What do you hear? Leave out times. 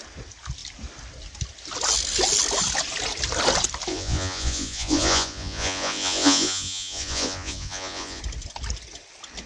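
Water splashing and lapping in irregular bursts as a hooked carp is played close in and breaks the surface.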